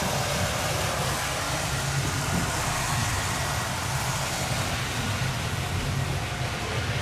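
Model train running along its track: a steady low rumble under a constant hiss.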